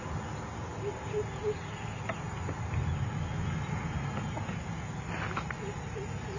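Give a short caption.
Insects in the roadside vegetation keep up a steady high-pitched chirring. A few soft clicks and knocks come through here and there.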